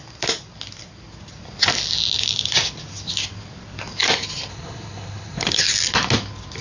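Crinkling and tearing of the clear plastic wrapping on a new smartphone as it is taken out of its box and unwrapped. The sound comes in two rustling stretches, with a few sharp clicks of handling near the start and in between.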